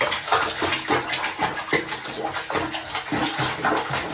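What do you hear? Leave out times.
Water splashing and sloshing in a small basin as a cat is bathed in it, a steady run of many small splashes.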